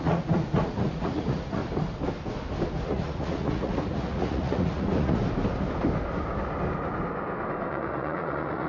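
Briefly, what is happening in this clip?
Reading & Northern 425, a 4-6-2 Pacific steam locomotive, working hard with rapid, even exhaust beats from the stack.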